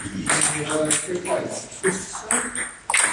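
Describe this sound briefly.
Table tennis ball clicking repeatedly off bats and table during rallies, with indistinct voices in the background.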